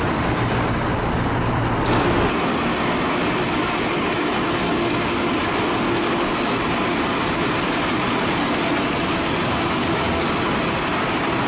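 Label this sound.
metro train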